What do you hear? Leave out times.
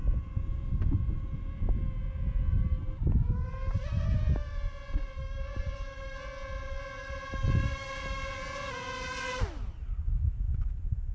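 Mountain bike rolling over bumpy slickrock, with heavy wind buffeting on the camera microphone and knocks from the bike.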